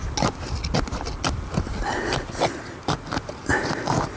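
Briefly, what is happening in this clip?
Small plastic hand shovel scraping and digging in dry, root-laced dirt around a buried glass bottle.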